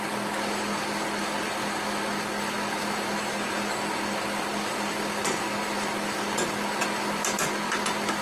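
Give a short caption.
Small sharp clicks and taps of brass clock-movement parts being handled and fitted together, over a steady background hum.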